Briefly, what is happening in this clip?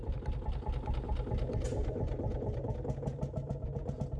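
Vintage tractor engines running.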